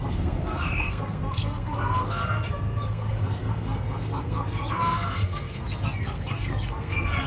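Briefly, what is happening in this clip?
Chickens clucking with short, scattered calls throughout.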